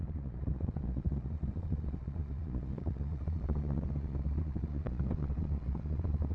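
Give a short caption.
Steady low rumble of road and wind noise from a car pacing a moving train.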